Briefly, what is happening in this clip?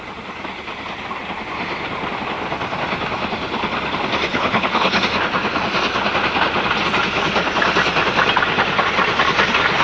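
RENFE 241F 4-8-2 steam locomotive working hard with a passenger train, its rapid exhaust beats mixed with the clatter of the train on the rails.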